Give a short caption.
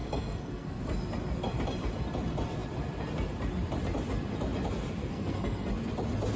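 A 415 series electric multiple unit runs past at arrival speed, its wheels clicking in a steady rhythm over the rail joints with brief high wheel squeals.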